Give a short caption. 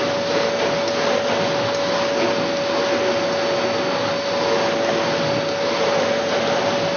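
Goblin GCV303B bagless cylinder vacuum cleaner running steadily: a constant whine over the rush of air, as its carpet and floor nozzle is pushed back and forth over carpet, sucking up dirt and dog hair.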